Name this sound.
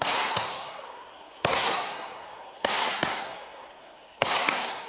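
firework cake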